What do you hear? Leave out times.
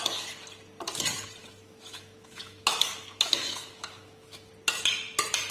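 Raw chicken feet and onions being mixed by hand with soy sauce in a stainless steel pot.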